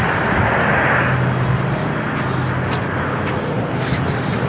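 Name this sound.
outdoor ambience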